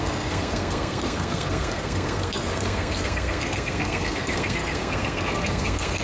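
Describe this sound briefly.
Steady rain falling on a wet tiled floor and into puddles, with many close drops ticking sharply.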